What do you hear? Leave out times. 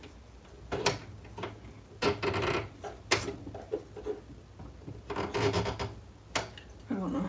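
Plastic selector dial on a Singer Heavy Duty sewing machine being turned and tugged by hand, giving a string of scattered clicks and short rubbing scrapes.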